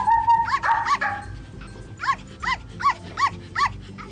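A dog barking repeatedly: a cluster of barks in the first second, then a quick even run of five barks.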